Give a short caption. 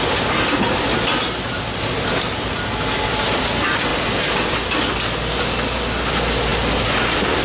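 Automatic carton case-packing machine running: a loud, steady hiss with scattered clacks and knocks from its moving parts.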